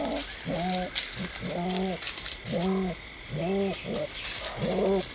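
Nocturnal mongoose calling, which the recordist takes as most likely a white-tailed mongoose. It gives a steady series of about six calls, roughly one a second, each rising and then falling in pitch.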